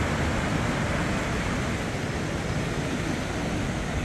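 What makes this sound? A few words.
river water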